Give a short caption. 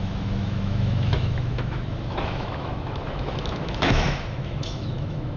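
A steady low hum under background noise, broken by a few clunks and short rushing sounds of a door being opened and shut.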